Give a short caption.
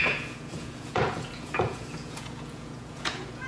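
A wooden rolling pin knocking and clacking on a wooden board as chapati dough is rolled out.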